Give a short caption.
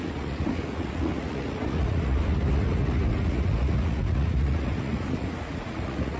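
Wind buffeting the microphone in low, fluctuating rumbles over steady rain noise, around a running outdoor escalator.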